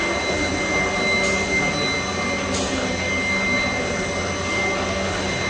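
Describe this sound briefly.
Label printing and die-cutting machine line running: a steady mechanical hum with a constant high whine over it and a few light clicks.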